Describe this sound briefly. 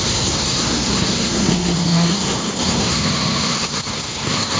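Backpack brush cutter with a Honda GX35 four-stroke engine running steadily under load, its 2.2 mm nylon trimmer line cutting grass.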